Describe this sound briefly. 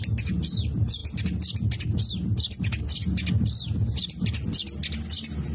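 Long-tailed shrike (cendet) singing a fast, unbroken stream of high chattering notes and short falling whistles, rich in mimicked phrases, with a steady low rumble underneath.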